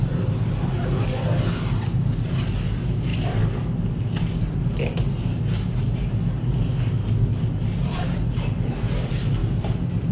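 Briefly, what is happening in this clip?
Protective plastic tape being peeled and rubbed off a TV's bezel: intermittent scratchy peeling and rustling with a few sharp ticks, over a steady low hum.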